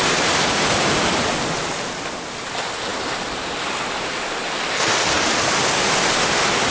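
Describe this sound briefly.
Sea waves breaking and washing in against a shoreline of boulders.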